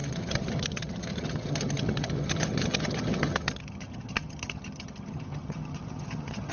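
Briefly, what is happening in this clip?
Dry twigs crackling and rustling on crumpled newspaper as they are piled up to lay a campfire, dense with small snaps.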